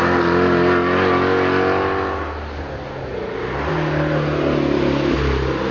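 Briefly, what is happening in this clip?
Ford Mustang Shelby GT350 prototype's 5.2-litre flat-plane-crank V8 accelerating hard past on track, its note climbing and staying loud.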